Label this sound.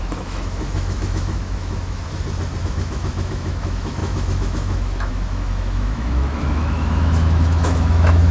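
engine rumble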